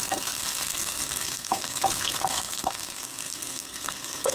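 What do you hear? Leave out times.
Chopped garlic sizzling and crackling in hot mustard oil in a kadai.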